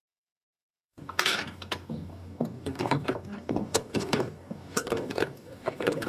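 Cast-iron hand pump being worked, its handle and works clicking and knocking in an irregular run that starts about a second in, over a steady low hum.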